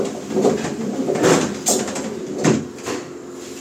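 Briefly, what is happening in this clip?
An aluminium sliding window with a built-in roller shutter being worked by hand: the shutter is raised and the glass panes slid, giving a run of knocks, rattles and scrapes.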